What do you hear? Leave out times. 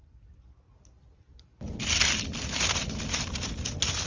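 Dry leaf litter, pine needles and twigs crackling and rustling as a mushroom is pulled up from the forest floor by hand.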